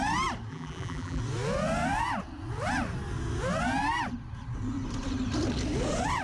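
FPV freestyle quadcopter's brushless motors whining. The pitch swoops up and down about once a second as the throttle is punched and eased, over a low rumble of wind on the onboard microphone.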